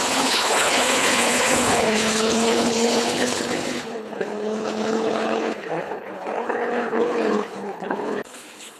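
Historic rally car passing at speed on a snowy stage road: a loud rush of engine and tyres as it goes by, then its engine note fading as it drives away, the revs rising and dropping several times.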